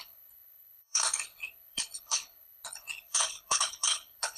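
A metal spoon scraping and tapping against a small glass bowl as sour cream is knocked out of it: a string of short clinks and scrapes, irregular, starting about a second in.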